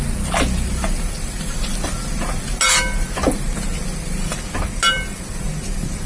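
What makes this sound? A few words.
frying pan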